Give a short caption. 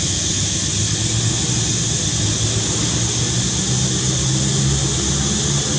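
Steady high hiss of outdoor background noise.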